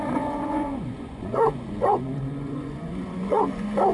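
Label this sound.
dog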